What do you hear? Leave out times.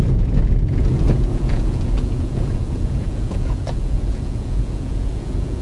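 Honda Accord engine, tyres on the road and wind, heard from inside the moving car's cabin.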